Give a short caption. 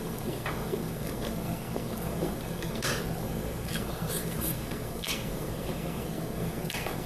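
Snow crab leg shells cracked and snapped apart by hand: scattered sharp cracks and small clicks.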